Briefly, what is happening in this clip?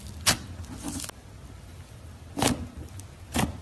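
Slime being poked, pressed and stretched by hand.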